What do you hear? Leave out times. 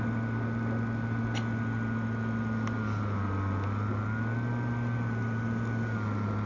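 Electric motor and propeller of a Skywalker RC plane running steadily on its landing approach, the pitch stepping down and back up a few times as the throttle changes.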